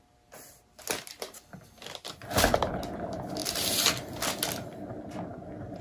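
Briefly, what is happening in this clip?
A few clicks.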